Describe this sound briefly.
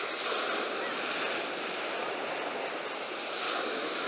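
Ocean surf washing onto a sandy beach.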